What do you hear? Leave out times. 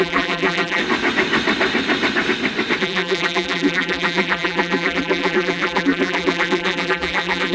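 Narrow-gauge steam locomotive working along the line, its exhaust beating in a rapid, even rhythm that grows louder as it draws closer.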